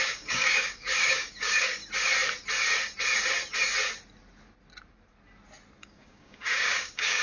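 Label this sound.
suction pump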